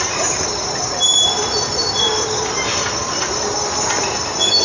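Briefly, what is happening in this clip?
Steady high-pitched insect chorus, with short high chirps now and then.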